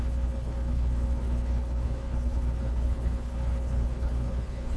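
Steady electrical mains hum with an even background hiss.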